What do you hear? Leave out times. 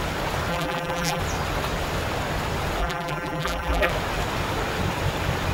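Fast-flowing floodwater rushing in a strong current, a steady rushing noise.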